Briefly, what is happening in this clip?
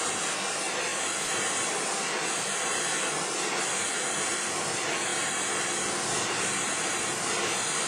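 Kase Equipment 9-colour dry offset cup and pail printing machine running: a steady, even mechanical noise with a high hiss and a constant hum tone.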